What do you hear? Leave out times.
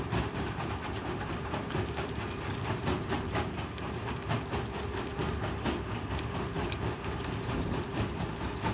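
Herbst HAC 700 tractor-PTO-driven stone crusher running under load: a steady mechanical hum with a constant dense rattle and cracking of stone being crushed and falling off its conveyor.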